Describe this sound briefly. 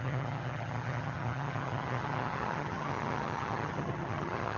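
Road traffic passing on a multi-lane street.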